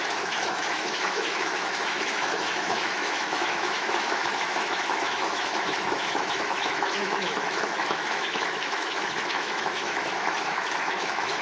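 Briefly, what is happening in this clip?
Audience applauding steadily.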